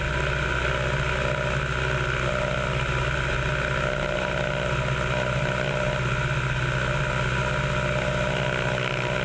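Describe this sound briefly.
Biplane's piston engine and propeller running steadily in flight, heard from a camera on the wing with wind rushing over the microphone.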